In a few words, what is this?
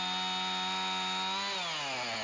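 chainsaw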